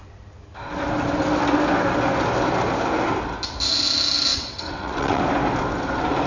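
Plasma cutter on a CNC table firing and cutting: a loud, steady hiss of the torch's air and arc starts about half a second in and holds, with a brief sharper high hiss about three and a half seconds in.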